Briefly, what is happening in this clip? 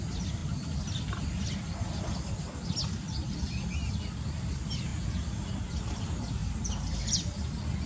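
Outdoor ambience: scattered short bird chirps.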